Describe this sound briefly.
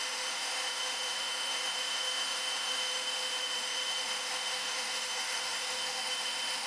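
CNC milling machine's spindle running steadily while a small ball-end mill contours a dome in 6061 aluminum: a constant high whine over a cutting hiss. Brief low tones come and go a few times.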